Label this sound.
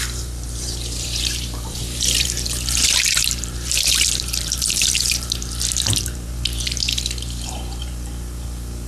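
water tap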